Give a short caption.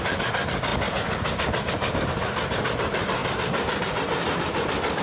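Two steam locomotives, Strasburg Rail Road 89 and 90, working hard together at the head of a freight train.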